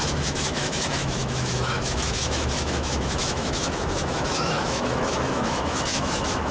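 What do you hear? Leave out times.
Dried joint compound on a drywall ceiling patch being hand-sanded with sandpaper: steady scratchy rubbing in quick back-and-forth strokes.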